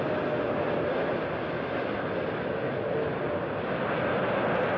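Airbus A380's four Engine Alliance GP7200 turbofans running as the airliner lands and rolls out on the runway: a loud, steady jet noise with a faint steady tone in it, growing louder near the end.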